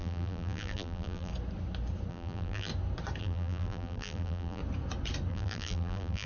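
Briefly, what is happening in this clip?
Stiff photo cards being handled, shuffled and laid down in piles on a table: scattered light clicks and taps of card on card and card on tabletop.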